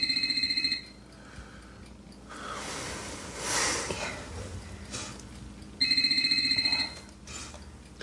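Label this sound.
telephone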